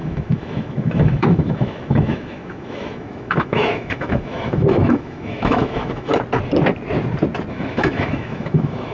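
Irregular clicks, knocks and light rattles of hand tools and faucet parts being handled at a tub-and-shower valve, with the sharpest knocks about one and a half seconds in and near the middle.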